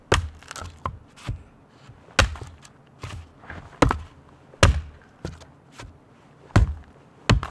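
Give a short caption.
A hatchet chopping into a wooden pole.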